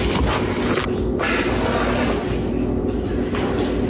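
Wooden spoon and plastic spatula stirring a coarse potting mix of coco coir, orchid bark and charcoal chunks in a plastic tub: scraping and crunching, with a few knocks in the first second and a half.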